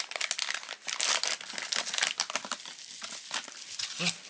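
Plastic bubble-wrap bag from a blind-box figure crinkling in the hands, a dense, irregular run of crackles.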